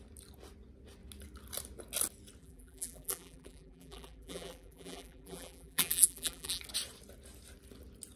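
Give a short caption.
Close-miked eating: crisp fried pork rinds (khaep mu) crunching loudly as they are bitten, in several bouts spread through, with quieter chewing of noodle salad between.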